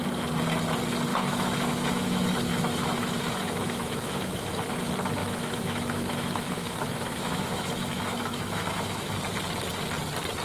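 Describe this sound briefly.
A whole fish deep-frying in a large pot of hot oil.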